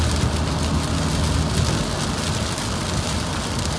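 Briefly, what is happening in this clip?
Car driving on a highway in the rain, heard from inside the cabin: a steady low road and engine rumble under an even rain hiss.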